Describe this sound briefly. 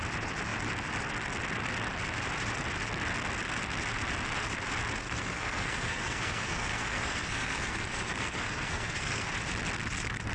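Steady rushing noise of wind and water against a small boat under way, with a low engine drone underneath.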